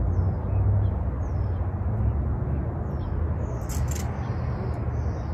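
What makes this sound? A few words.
birds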